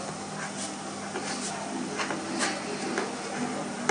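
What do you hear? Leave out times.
Brush pen writing on paper: a scatter of light, short scratches and taps from the tip as letters are stroked out, over a faint, low, steady hum.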